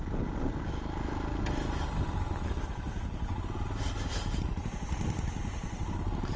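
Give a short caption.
Royal Enfield motorcycle engine running steadily at a cruising pace, with tyre noise on a wet, gravelly track and occasional clicks of grit and stones.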